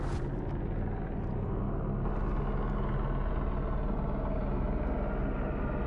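Steady low drone of a helicopter's rotor and engine, holding level with no change.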